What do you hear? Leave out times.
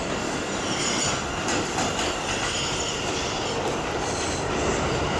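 R188 subway train with Bombardier MITRAC propulsion pulling into the station, its wheels rumbling on the rails and growing louder as the cars pass.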